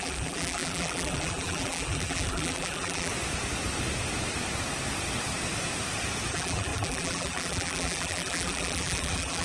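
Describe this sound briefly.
Waterfall plunging into its pool.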